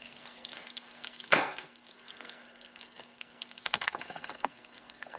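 Hot bacon sizzling and crackling in its own grease, with a sharper pop about a second in and a flurry of crackles around four seconds.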